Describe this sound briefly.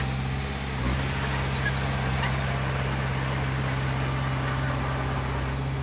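Komatsu D20P bulldozer's diesel engine running steadily under work.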